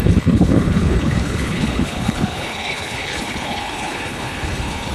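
Electric motor of a radio-controlled toy truck whining faintly, slowly rising in pitch as it drives on. For the first two and a half seconds a louder low rumble of wind on the microphone covers it.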